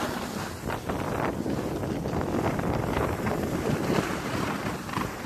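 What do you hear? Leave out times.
Wind buffeting the microphone of a moving rider, mixed with the hiss and scrape of a snowboard sliding over packed snow on a downhill run.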